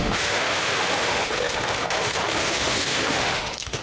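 Ice cubes tumbling and rattling into a disposable aluminium foil pan around a whole boiled chicken, right beside a microphone clipped to the pan. It makes a loud, continuous crackling clatter for about three seconds and stops shortly before the end.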